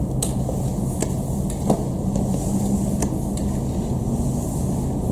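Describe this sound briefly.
A steady low mechanical hum, with a few light, irregularly spaced clicks from work shoes stepping on a wet, glossy tile floor.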